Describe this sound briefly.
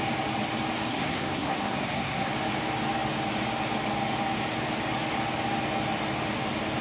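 Large band sawmill running steadily as its band blade saws through a log: a constant machine hum with several held tones under a wide hiss.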